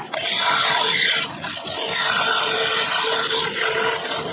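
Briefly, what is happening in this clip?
DeWalt scroll saw with a fine reverse-tooth blade cutting small interior frets in African mahogany: a steady rasping buzz over a constant motor hum. The cutting breaks off briefly a few times.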